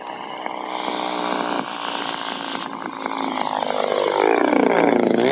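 Engine and propeller of a 1/3-scale radio-controlled Cessna 182 Skylane model making a low flyby. The drone grows steadily louder as the plane approaches, then its pitch drops sharply near the end as it passes overhead.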